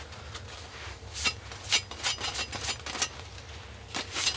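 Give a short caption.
Handling sounds: scattered clicks, taps and rubbing as a folding pruning saw and other small objects are picked up and set down, over a steady low hum.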